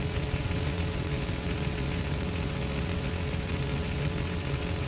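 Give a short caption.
Steady hiss with a constant electrical hum and nothing else: the empty soundtrack of a silent home-movie film transfer.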